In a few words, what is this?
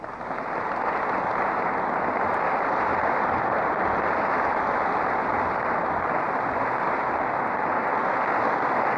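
audience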